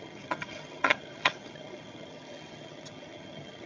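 A few sharp clicks and taps of a AA-size battery being handled in and around a battery holder. The loudest is a double click about a second in, with another about half a second later, over a steady low hum.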